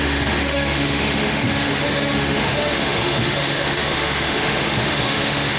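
Heat shrink tunnel's blower fan running steadily, a constant blowing with a low hum, as the machine runs hot with its mesh conveyor moving.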